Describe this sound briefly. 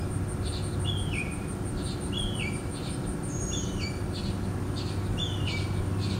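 Birds chirping and singing in quick, varied calls and trills, over a steady low hum and a constant thin high-pitched whine.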